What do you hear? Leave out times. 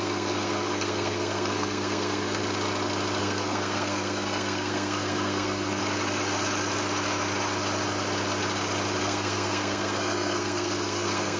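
Milling machine running steadily, its cutter taking a full-depth cleanup pass along a slot in a steel bar under coolant, with a steady motor hum.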